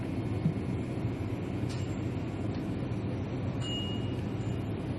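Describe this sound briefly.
Steady low rumble and hiss of convenience-store room noise.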